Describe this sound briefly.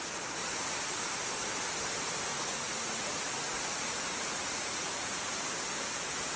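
A waterfall rushing steadily.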